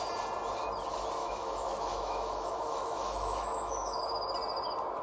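Steady outdoor field ambience with a low background rumble and faint high bird-like chirps, one falling whistle about three and a half seconds in, and a brief click at the very start.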